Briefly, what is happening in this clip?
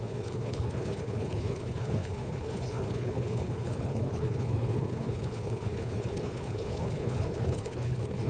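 Steady road noise inside a car driving on a wet highway: a low hum with tyres hissing on the rain-soaked pavement.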